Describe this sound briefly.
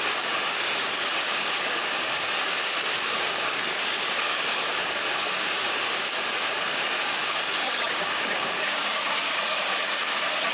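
Hay elevator running steadily, its chain conveyor carrying small square hay bales.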